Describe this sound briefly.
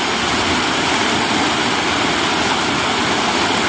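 Steady rushing of whitewater rapids pouring over a rock ledge in a river.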